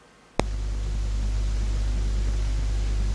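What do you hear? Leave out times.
A few faint light clicks and rustles.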